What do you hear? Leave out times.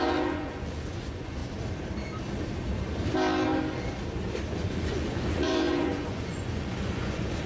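BNSF mixed freight train, its cars rolling slowly past with steady rumble and wheel clatter. The locomotive horn sounds in about eight blasts of varying length.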